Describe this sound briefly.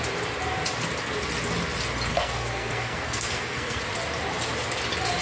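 Tap water running and splashing into a stainless steel sink as a whole tilapia is rinsed and rubbed by hand, with small drips and splashes throughout.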